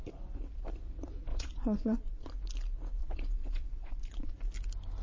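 Close-up mouth sounds of a person biting and chewing soft cake: scattered wet clicks and smacks, with a brief voiced sound about two seconds in. A steady low hum runs underneath.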